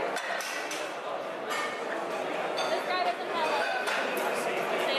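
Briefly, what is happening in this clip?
Crowd chatter in a large hall, with repeated sharp metallic clinks of a loaded barbell and steel weight plates.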